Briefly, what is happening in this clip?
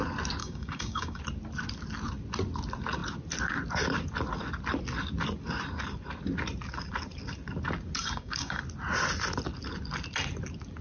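A person chewing and biting food close to the microphone, eating a chicken adobo meal with rice by hand: an irregular run of small wet clicks and crunches.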